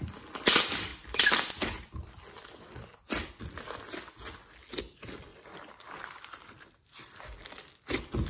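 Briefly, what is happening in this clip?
Glossy homemade slime being stretched, folded and squeezed by hand, giving irregular clicks and squishes with short pauses between handfuls.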